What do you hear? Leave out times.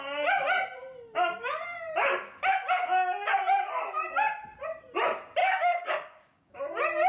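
Huskies vocalizing, a long run of short howls, woos and yips that slide up and down in pitch and often overlap.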